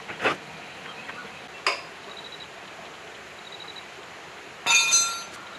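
Metal clinks from hand tools and radiator fittings as a new radiator is bolted onto a diesel generator set. There are a few light knocks, then a louder ringing clank about four and a half seconds in.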